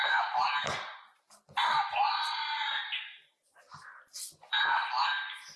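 Squeaky dog toy squeezed three times in long, drawn-out squeals of about a second and a half each, with faint clicks between them.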